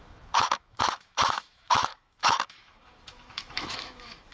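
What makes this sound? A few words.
airsoft gun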